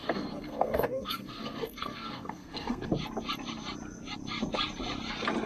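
Small spinning reel being cranked while fighting a hooked needlefish on ultralight tackle, with a few short, excited wordless vocal sounds over it.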